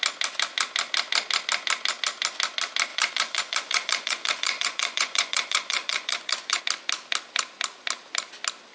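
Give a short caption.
Home-made solenoid engine running, its solenoid and linkage giving a fast, even train of sharp mechanical clicks, one per stroke.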